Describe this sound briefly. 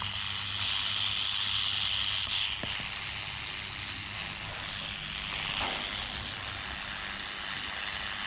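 Electrochemical etching of a steel knife blade: an electrolyte-soaked pad in a wired clip fizzing as it is held on the steel, over a steady low electrical hum.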